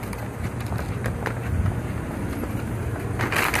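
Low, steady outdoor background noise, then a brief crinkle of a paper takeout bag being set down on a concrete driveway near the end.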